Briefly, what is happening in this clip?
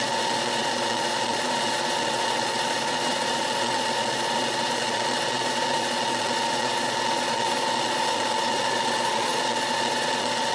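Film projector running: a steady mechanical whir with several constant tones and no change in level, not the race cars' engines.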